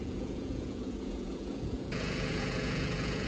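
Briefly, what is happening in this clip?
A vehicle engine idling steadily.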